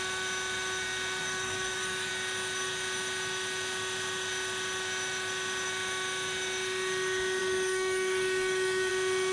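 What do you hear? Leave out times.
Small electric milling spindle mounted on the wrist of an ABB IRB 120 robot, running at a constant high speed. It makes a steady motor whine over a hum, with no change in speed.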